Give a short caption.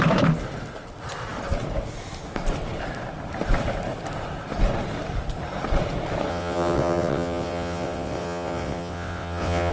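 Longboard wheels rolling along a path.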